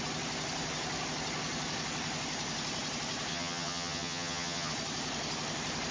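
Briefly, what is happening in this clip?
Band sawmill's belt-driven engine running steadily at idle, a constant loud mechanical hum, while no cut is under way.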